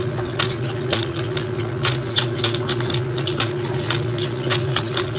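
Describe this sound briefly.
Raw white rice grains crunching between the teeth as a person chews: a continuous run of many sharp, crisp crackles, over a steady low hum.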